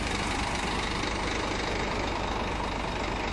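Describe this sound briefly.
Ford Ranger pickup driving on a dirt road, heard from inside the cab: a steady mix of engine noise and tyre and road rumble.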